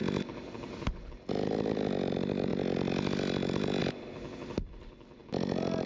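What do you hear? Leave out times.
Stihl MS 462 two-stroke chainsaw running at high revs through the fir trunk, in several stretches that cut off abruptly.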